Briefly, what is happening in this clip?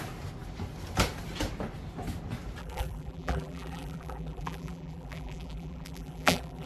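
Large cardboard box being opened and handled: flaps folded back and the contents shifted, with several sharp knocks.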